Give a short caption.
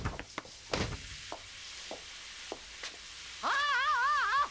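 Water gushing in a hissing spray from a broken wall pipe.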